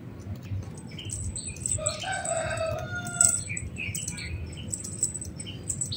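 A rooster crowing faintly once, about two seconds in, with small birds chirping around it.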